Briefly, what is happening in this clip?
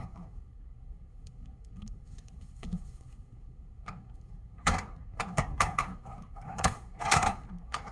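Triple beam balance being worked by hand: a plastic cylinder set on the metal pan and the riders slid along the beams, giving an irregular string of clicks, clinks and scrapes.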